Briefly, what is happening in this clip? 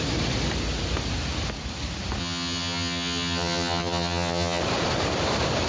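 Shallow rocky river rushing over boulders and small rapids.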